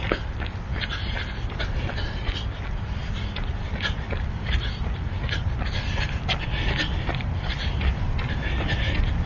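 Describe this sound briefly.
A runner's heavy panting breath and repeated footfalls on a paved path, steady throughout, over a low wind rumble on the microphone.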